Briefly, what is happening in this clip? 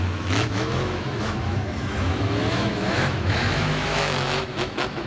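Monster truck's supercharged V8 revving hard, its pitch repeatedly rising and falling, with many sharp cracks throughout.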